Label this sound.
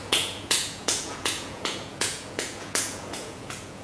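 clicking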